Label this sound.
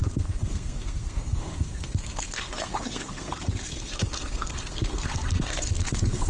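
water splashing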